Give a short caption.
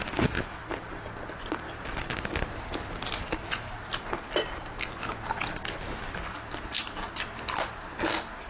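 A person chewing a mouthful of seafood salad with raw vegetables close to the microphone.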